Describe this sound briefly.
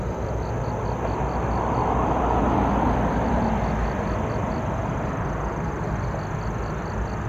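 Insects chirping outdoors in a steady, evenly repeating pulse, over a low steady rumble.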